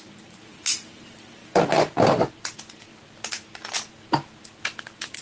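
Plastic and metal spinning-top (Beyblade) parts clicking and clattering as they are handled and twisted apart by hand. There are sparse light clicks, a louder pair of knocks about one and a half seconds in, and a run of small quick clicks in the second half.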